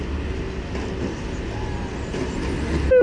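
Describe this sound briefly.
Steady low rumble of outdoor ambience at a radio-controlled off-road track, with a faint gliding whine of the model trucks.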